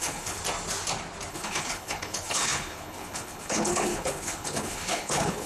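Metal knocks and clanks from working an electric motor in a bench drill press with a steel bar: a few light taps, then three louder knocks spaced a second or so apart.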